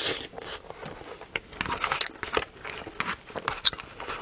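Close-miked eating sounds: a forkful of sauce-soaked fries is taken into the mouth and chewed, with short clicks and scrapes from a metal fork in a cardboard fries box. One sharp click, the loudest sound, comes just before four seconds in.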